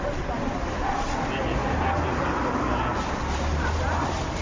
bratislava, market at zilinska street - market atmosphere I
3 September 2010